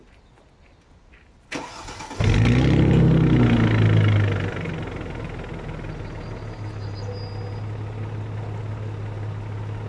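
Mercedes-Benz ML's engine cranked by the starter about one and a half seconds in, catching a moment later with a loud flare of revs, then settling to a steady idle heard at the tailpipes.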